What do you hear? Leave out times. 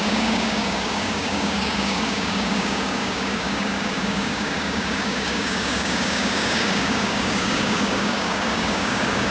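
Steady background noise, a constant low hum under an even hiss, with no clear events.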